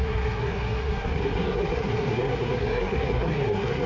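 Tokyo Metro 05 series subway train with permanent-magnet synchronous motors running between stations, heard from inside the car: steady rumble of wheels on rail with a steady hum that grows louder about one and a half seconds in.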